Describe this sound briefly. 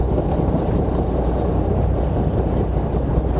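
Fishing boat's engine running steadily, a constant low hum under wind noise, with a few brief sharp knocks.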